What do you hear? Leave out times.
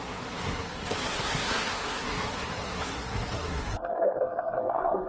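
Sea water sloshing and splashing in a rocky ocean pool as a snorkeller swims, with wind on the microphone.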